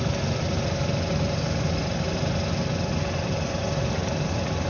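A steady engine hum, running evenly without change.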